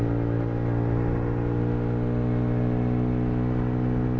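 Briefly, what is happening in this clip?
Small sport moped's engine running at steady revs while cruising. Its exhaust is really loud, with an even, unchanging drone.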